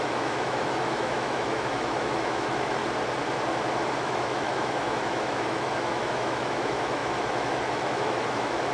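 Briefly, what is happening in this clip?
Haier ESAQ406T window air conditioner's indoor blower fan running steadily in fan-only mode with the compressor off, a constant rush of air through the frosted evaporator coil as it defrosts.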